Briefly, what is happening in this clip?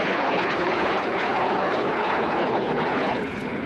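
Jet engine noise from a formation of Aermacchi MB-339 jet trainers flying past overhead.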